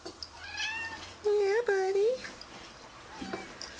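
Domestic cat meowing: a faint call about a second in, then two loud meows in quick succession around the middle, each rising in pitch at the end.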